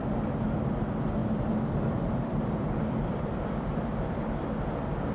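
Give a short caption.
DR1A diesel multiple unit's diesel engine running steadily, a low hum over a constant rumble.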